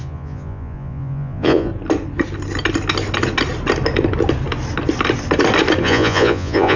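GM TH400 forward clutch drum being twisted back and forth by hand inside the transmission case, its hub clicking and rattling against the direct clutch friction plates as it is worked onto their splines. The rapid metallic rattling starts about one and a half seconds in and keeps on.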